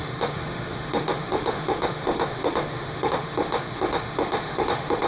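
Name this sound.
push button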